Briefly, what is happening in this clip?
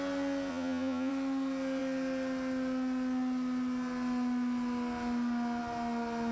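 Yamaha XSR900's three-cylinder engine running at high revs. A falling note breaks off suddenly.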